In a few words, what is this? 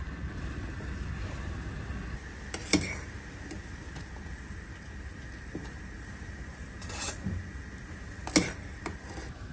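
cooking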